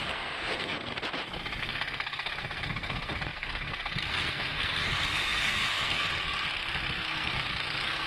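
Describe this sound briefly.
Off-road vehicle engine running.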